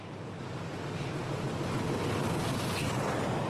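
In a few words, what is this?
diesel train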